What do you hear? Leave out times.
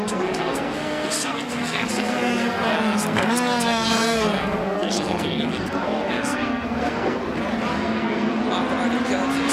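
Several Super 1600 rallycross cars racing, their engines rising and falling in pitch with gear changes and corners. Sharp clicks run over the top, and there is some tyre noise.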